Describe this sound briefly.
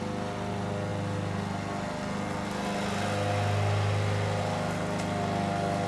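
Petrol walk-behind rotary lawn mower engine running steadily.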